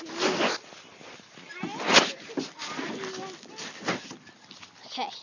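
Scattered bits of children's voices, with one sharp knock about two seconds in.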